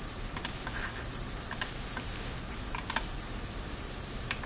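Computer mouse buttons clicking, a few short sharp clicks mostly in quick press-and-release pairs about a second apart, over a faint steady background noise.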